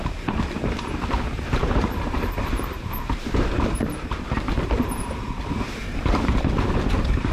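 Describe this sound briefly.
Mountain bike riding fast down a dirt forest trail: tyres rumbling over the ground, with constant rattles and knocks from the bike as it runs over bumps and roots.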